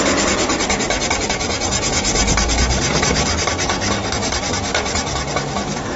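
Felt-tip marker colouring in on paper: a faint scratchy rubbing of quick back-and-forth strokes.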